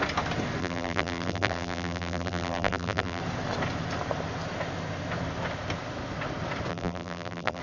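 Jeep Wrangler engine running at a low, steady crawl as the Jeep creeps over a rock ledge, with irregular sharp clicks scattered over it.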